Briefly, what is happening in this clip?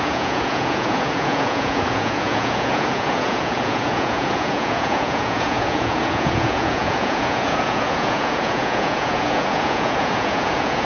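Heavy rain falling steadily, an even, unbroken rush of water.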